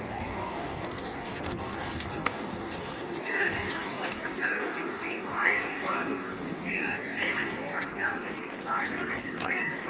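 Indistinct, distant voice of a race announcer over a public-address loudspeaker, in fragments, over a steady outdoor background hiss.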